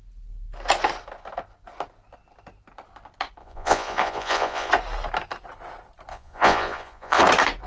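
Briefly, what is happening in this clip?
Clear plastic blister packaging crackling and clicking in irregular bursts as an anime figure is pried out of its tray, which holds it tightly.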